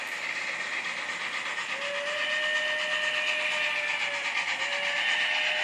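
Digitally sampled steam locomotive whistle from an HO model's Loksound 5 sound decoder, played through its small speakers. A long blast starts about one and a half seconds in, breaks briefly, and sounds again to the end over a steady rushing running noise, growing louder near the end.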